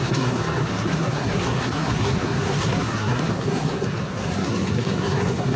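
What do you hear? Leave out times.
Truck engine running steadily while driving, a continuous low drone with road noise, heard from inside the cab.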